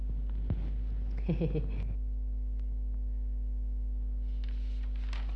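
Steady electrical mains hum on an old film soundtrack, with a single sharp click about half a second in and a short vocal sound, like a grunt, around one and a half seconds in.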